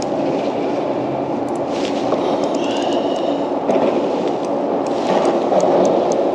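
Spinning reel being wound steadily, a continuous whirr of its gears, as line is retrieved on a hooked fish, with a few faint ticks.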